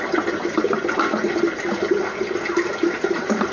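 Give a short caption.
Water sloshing and splashing in a plastic bucket as a submersible pump's parts are scrubbed with a brush, with scattered sharp plastic clicks and knocks as the pump's plastic intake cover is handled.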